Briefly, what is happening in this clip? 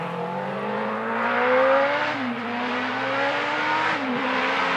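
Classic Honda racing motorcycle engine revving hard as it approaches through a bend and accelerates away.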